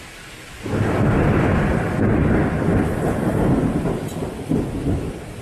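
A thunderclap breaks out a little over half a second in and rumbles loudly for about four seconds before dying back, over the steady hiss of a torrential downpour.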